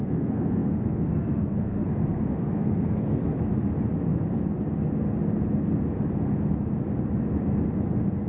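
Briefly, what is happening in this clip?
Steady engine and airflow noise inside the cabin of an Airbus A320 in flight, from its two IAE V2527 turbofans.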